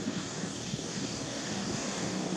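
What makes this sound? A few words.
engine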